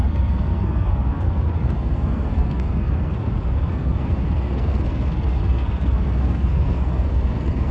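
Steady low wind rumble on the microphone, with a few faint ticks.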